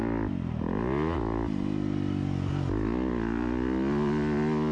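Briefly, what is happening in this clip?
2018 Yamaha YZ250F's single-cylinder four-stroke engine being ridden hard, revving up and down over and over. The pitch climbs, drops sharply off the throttle and climbs again several times through the stretch.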